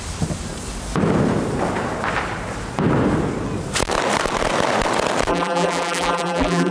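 Ground firework going off on pavement: a loud rushing hiss starts about half a second in and steps up louder, then fills with rapid sharp cracks.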